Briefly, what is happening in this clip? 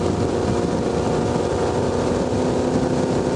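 A Scorpion picklefork boat's engine running steadily.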